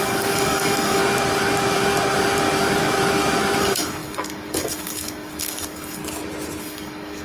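Small handheld hair dryer running steadily, blowing on wet acrylic paint to dry it, with a steady whirr and a faint whine. It switches off with a click a little past halfway, followed by a few light taps as a plastic stencil is laid down.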